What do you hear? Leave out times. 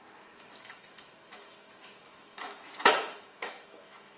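A kitten pawing at a broken CD-ROM drive, knocking its plastic casing and loose front tray piece: scattered clicks and knocks of light plastic.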